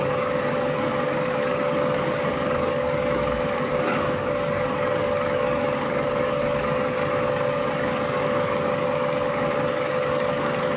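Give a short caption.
JCB backhoe loader's diesel engine running steadily under work.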